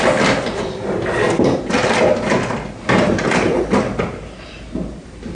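A child rummaging through markers and art supplies: a scattered series of knocks, clicks and rustles a second or so apart, thinning out near the end.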